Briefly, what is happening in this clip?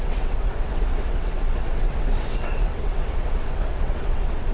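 Cummins ISL8.9 six-cylinder diesel of an Alexander Dennis Trident E500 double-decker bus running, heard from on board as a loud, steady low drone.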